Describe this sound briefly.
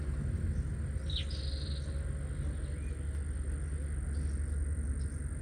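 Outdoor rural ambience.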